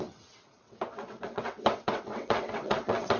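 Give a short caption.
Wax crayons scribbling on paper over a tabletop in quick scratchy back-and-forth strokes.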